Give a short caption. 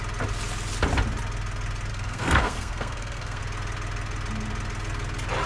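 Compact tractor engine idling steadily.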